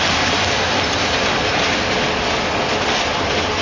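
Intercity passenger coaches rolling past on the track: a steady rumble and clatter of steel wheels on rails, with a faint steady tone running through it.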